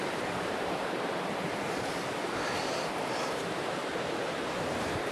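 Steady rush of a flowing creek, an even hiss with no breaks.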